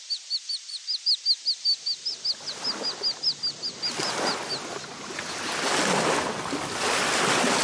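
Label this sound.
bird and waves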